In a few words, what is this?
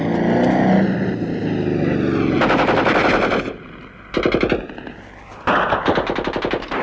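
gunfire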